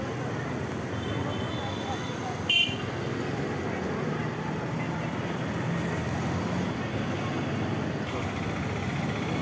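Busy street din of slow motor traffic and a crowd's voices, with a short vehicle horn toot about two and a half seconds in and a quick run of horn beeps near the end.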